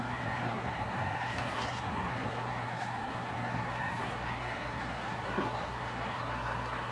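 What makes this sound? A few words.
hum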